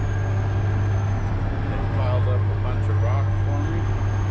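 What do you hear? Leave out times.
Caterpillar D10T bulldozer's V12 diesel engine working under load, heard from inside the cab: a steady low drone that sags briefly a few times as the load changes.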